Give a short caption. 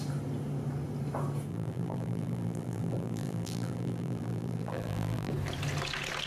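A wet mixture of chopped oysters, oyster liquor and eggs being stirred with a spoon in a stainless steel bowl, with scattered light knocks.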